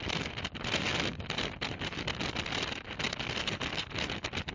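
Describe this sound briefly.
Storm-force wind buffeting the microphone: a loud, continuous rushing rumble that rises and falls with the gusts.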